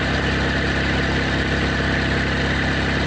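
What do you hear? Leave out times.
Kubota D1105 three-cylinder diesel engine running steadily at low speed.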